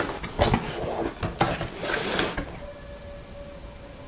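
Cardboard shipping box being opened by hand: a run of short rustles and scrapes of cardboard during the first two and a half seconds, then it goes quiet.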